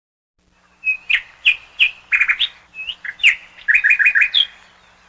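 A small bird chirping: a string of short, high chirps, some in quick runs of three or four, starting about a second in and stopping shortly before the end.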